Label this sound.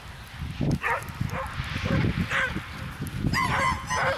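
dog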